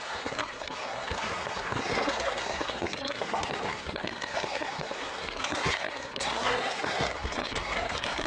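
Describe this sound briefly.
Water rushing and splashing down an open-top outdoor water slide around a sliding rider.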